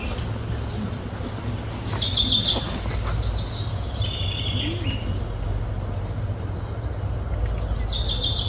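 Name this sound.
bird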